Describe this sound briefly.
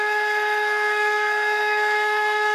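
Vacuum cleaner motor spinning a CD at high speed: a loud, steady high whine.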